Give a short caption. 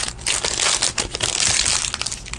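Foil trading-card pack wrappers being torn open and crinkled by hand, an irregular rustling and crackling that comes and goes again and again.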